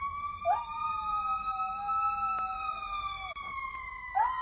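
Dogs howling: one long wail that rises, holds for several seconds and slowly falls, joined by a second, lower wavering howl about a second in and again near the end.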